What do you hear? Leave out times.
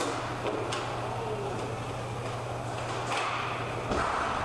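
Roller hockey play: about eight irregular sharp clacks of hockey sticks striking the puck and each other, over the rolling of inline skate wheels on the plastic sport-court floor. A steady low hum runs under it all.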